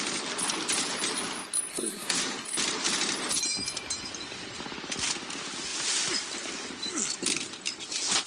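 Dense battle gunfire, many shots overlapping in rapid succession without a break.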